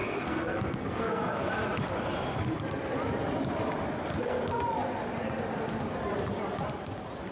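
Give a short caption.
Several basketballs bouncing on an indoor court floor as players dribble and shoot, making many sharp, irregular thuds that overlap one another, over a background of voices.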